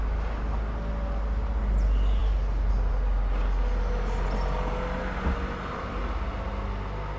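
Low rumble of an engine running nearby, with a faint steady hum above it. It grows louder about two seconds in and slowly fades toward the end.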